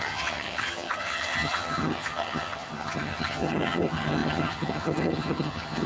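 Indistinct voices of players and spectators calling out and talking, several overlapping, with no clear words.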